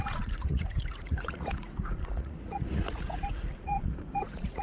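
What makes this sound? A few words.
metal detector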